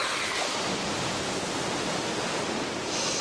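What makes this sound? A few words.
wind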